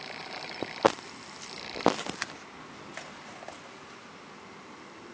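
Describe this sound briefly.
Handling noise from a hand-held camera being moved and reframed: a few sharp knocks and clicks.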